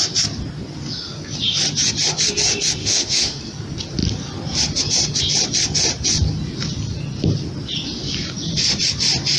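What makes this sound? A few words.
cloth rubbing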